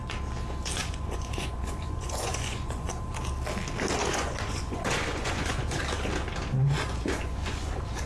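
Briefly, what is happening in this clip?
Close-miked eating of wafer ice cream cones: scattered crisp bites and chewing, with the paper cone sleeve crinkling as it is peeled back.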